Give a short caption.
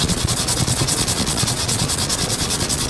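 Hand sanding of a short strip of plastic zip tie.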